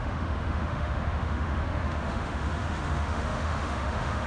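City street traffic: cars running and passing, a steady low rumble with an even hiss.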